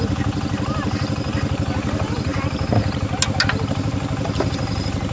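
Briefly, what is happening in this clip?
A walk-behind tractor's small single-cylinder engine idling steadily, with a few sharp metallic clinks of tools on the engine.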